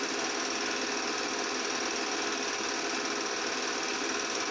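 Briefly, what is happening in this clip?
8 mm film projector running, a steady mechanical whir that does not change.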